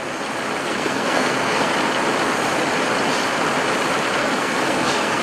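Case steam skid engine running under load, driving the sawmill through a long flat belt: a steady mechanical rush with a few faint knocks.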